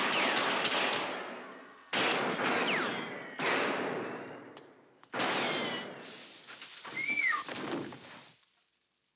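A series of loud gunshots from a film soundtrack, played over the hall's speakers, each with a long echoing tail, coming about every second and a half and dying away near the end.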